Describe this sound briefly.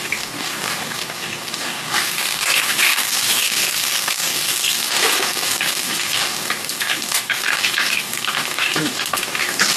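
Breaded swai fish pieces deep-frying in hot oil in a cast iron skillet: a steady crackling sizzle with many small pops.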